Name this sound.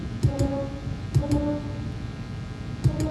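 computer mouse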